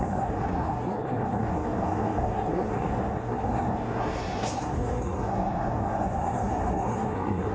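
Go-kart running at speed on an indoor track, heard onboard: a steady rumble with a whine that rises and falls slightly with speed, dipping a little about five and a half seconds in.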